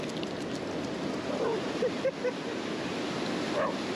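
Ocean surf breaking and washing up the beach, a steady rush, with a few brief faint voices in the background.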